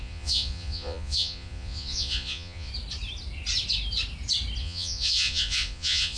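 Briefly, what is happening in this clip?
Small songbirds chirping.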